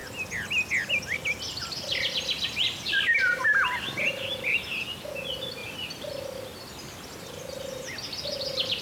Calot, Azillanet, France - Spring in the garden: Oriole and other birds
Sound recording in the garden during spring: Oriole (Loriot) is singing, some others birds around and a few chicken in background. A light wind in the trees in background.
Recorded with a MS setup Schoeps CCM41+CCM8 in a Cinela Zephyx windscreen, on a Sound Devies 633 Recorder.
Recorded on 3rd of May 2017 in the early morning in my garden in South of France.
3 May 2017